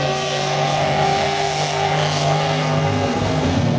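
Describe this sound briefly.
Lifted pickup mud truck on oversized tires running hard through a mud pit, its engine holding a steady pitch at high power while the spinning tires throw mud and water.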